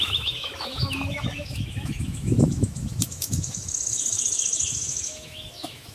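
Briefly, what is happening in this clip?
Birds singing outdoors.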